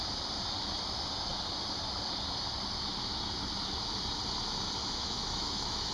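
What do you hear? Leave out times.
Steady wind noise buffeting the microphone, a low flickering rumble under a constant hiss.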